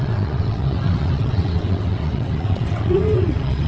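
Steady low rumble of city traffic and street noise, with a short rising-then-falling vocal sound about three seconds in.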